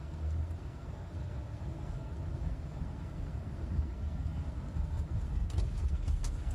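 Low, steady rumble of a car heard from inside its cabin, with a few light clicks near the end.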